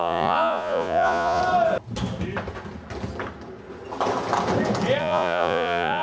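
A voice singing in long, wavering notes that break off about one and a half seconds in; a quieter stretch of scattered knocks and clatter follows, and the singing comes back with a shouted "yeah" near the end.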